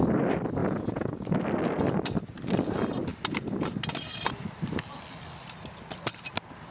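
Stunt scooter's wheels rolling on smooth concrete in swells as the rider pumps through the bowl, followed later by sharp clacks of the deck and wheels hitting the concrete as tricks are landed.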